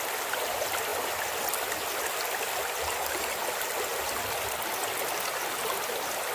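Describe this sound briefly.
Shallow stream running over a stony bed: a steady rush and babble of water.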